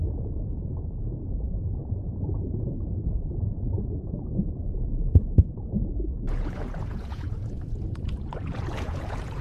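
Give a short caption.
Muffled, low underwater rumble of water.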